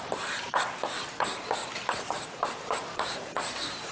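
Chalk writing on a blackboard: a string of short, faint taps and scratches, about three a second.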